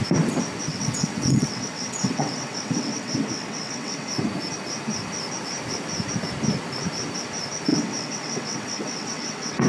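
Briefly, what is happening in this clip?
A cricket chirping steadily in a high, even pulsing rhythm, with scattered distant fireworks going off as bangs and pops.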